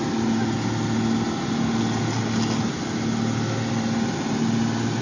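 Construction machine's engine running steadily, with a low hum that pulses about twice a second.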